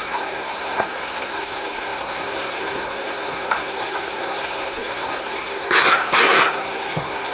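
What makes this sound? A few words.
power tool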